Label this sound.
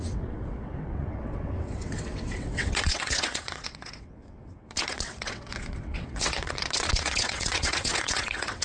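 spray can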